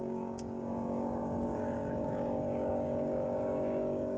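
Speedboat engine running flat out at a steady high pitch, with a low rumble of wind and water underneath.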